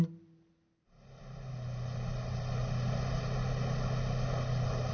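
Boat engine running steadily under way, fading in about a second in after a brief silence: a constant hum with a stack of even overtones.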